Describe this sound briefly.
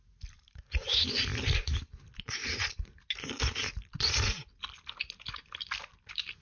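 Close-miked eating sounds: the broth of a spicy noodle stew slurped and sipped from a wooden spoon, in short wet bursts.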